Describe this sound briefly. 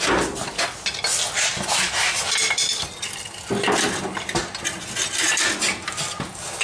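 Irregular metallic clanking and rattling in bursts as a rusted steel cab mount under a 1966 Ford F-100 cab is cut into pieces.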